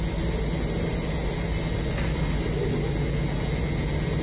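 A steady low mechanical hum with a constant low tone, unchanging and fairly loud.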